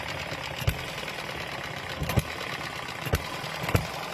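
Miniature hit-and-miss engine running with a steady mechanical clatter. A sharp bang marks each firing stroke, five of them at uneven gaps about a second apart, since it fires only occasionally. The engine is still cold and not yet settled down.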